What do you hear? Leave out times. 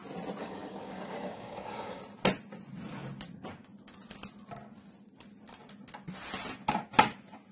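Utility knife blade drawn repeatedly along a steel ruler, scoring a sheet of board.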